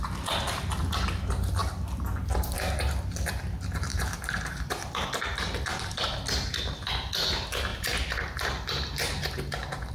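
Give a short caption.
Himalayan marmot chewing and smacking on pieces of tangerine: a rapid, irregular run of small clicks.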